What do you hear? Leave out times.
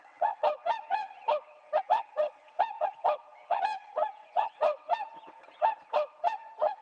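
A flock of whooper swans calling: many short calls from several birds overlapping one another.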